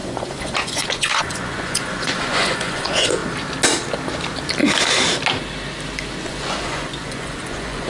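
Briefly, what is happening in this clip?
Close-miked eating sounds: wet mouth smacks, slurps and chewing as sauce-coated king crab meat is bitten and sucked.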